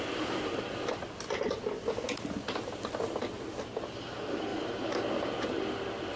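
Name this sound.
plastic toy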